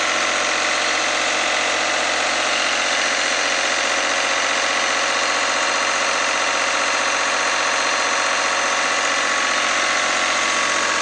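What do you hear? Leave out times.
Lister ST3 three-cylinder air-cooled diesel engine of a generator set running steadily.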